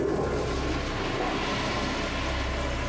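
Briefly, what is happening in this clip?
Commercial flush-valve (flushometer) toilet flushing.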